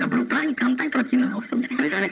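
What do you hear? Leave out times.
Hand-cranked wooden box 'street organ' playing back a looped recording of a man's voice, repeating the Czech phrase 'to je to' over and over while the handle is turned. The voice's pitch wavers throughout.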